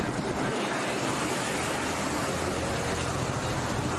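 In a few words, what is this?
boat engine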